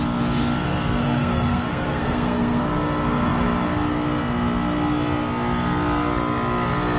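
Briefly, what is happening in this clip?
Two American Standard Silver Series heat pump outdoor units running side by side: a steady compressor and fan hum with a low drone that pulses slowly and evenly.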